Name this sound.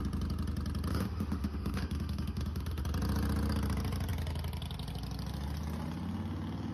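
motorcycle engine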